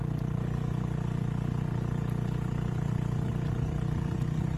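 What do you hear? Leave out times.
Motorbike engine running steadily at a low, even pace, a constant loud exhaust hum; the motorbike is one that needs a new muffler.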